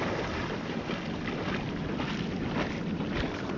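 Shallow surf washing up over the sand, with wind noise on the microphone. A couple of short knocks near the end.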